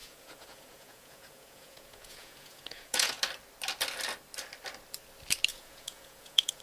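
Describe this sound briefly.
Paper being handled at a desk over a faint steady hum.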